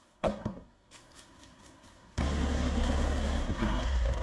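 A single thump about half a second in as a car tyre is set down on a rubber mat, then, from about two and a half seconds in, a Volkswagen car's engine idling steadily close by, cutting in abruptly.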